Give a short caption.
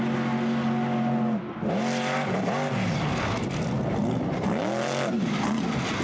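Mega truck engine revving hard under racing load.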